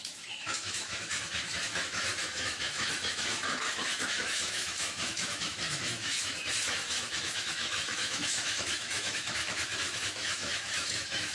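Two-month-old American bully puppies panting and snuffling, with many quick clicks and scratches of claws on a plastic slatted floor as they shift about.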